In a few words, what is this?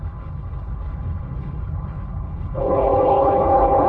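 train horn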